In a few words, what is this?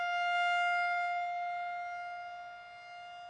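warning siren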